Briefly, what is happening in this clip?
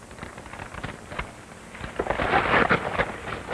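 Handling noises.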